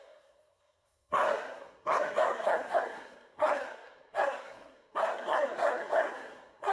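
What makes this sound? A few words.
dog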